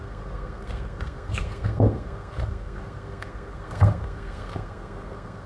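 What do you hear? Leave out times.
Irregular clicks and light knocks of the small plastic suspension parts of a WLToys 144001 RC car being handled and fitted by hand.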